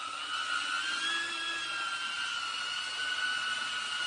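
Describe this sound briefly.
Brushless motors and ducted 3-inch propellers of a 4S cinewhoop quadcopter (EMAX ECO II 2004 3000KV motors) whining in flight.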